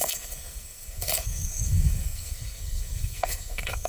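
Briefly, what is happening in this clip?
A knife cutting through vegetables onto a wooden chopping block: scattered sharp knocks.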